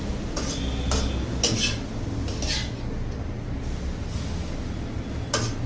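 A spatula scraping and knocking against a metal kadhai as chopped vegetables are stirred and tossed, a cluster of strokes in the first half and a few more near the end, over a steady low hum.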